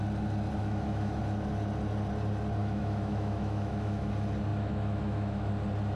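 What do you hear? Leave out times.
New Holland front-deck riding mower running steadily while mowing: an even, loud engine drone with the cutting deck engaged.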